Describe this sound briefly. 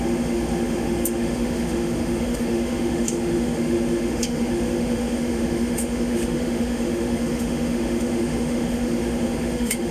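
A steady low hum with a few held tones, over which come a handful of faint sharp clicks and small squishy eating noises as mango is picked at and bitten by hand.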